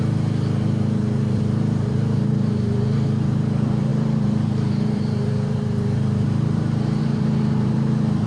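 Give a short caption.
Multirotor drone's motors and propellers humming steadily in flight.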